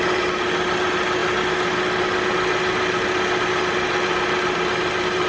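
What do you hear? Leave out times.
Kia Forte's engine idling with a steady whine over it, the air-conditioning compressor running as the system is charged with R-134a refrigerant.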